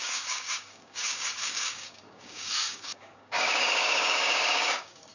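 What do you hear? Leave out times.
Tokyo Marui M16 Vietnam electric airsoft gun firing a series of full-auto bursts. The shorter bursts come first.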